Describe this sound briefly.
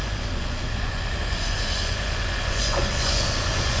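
Diesel train passing close by.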